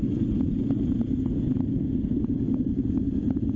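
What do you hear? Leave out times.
Trail motorcycle engine running steadily under way.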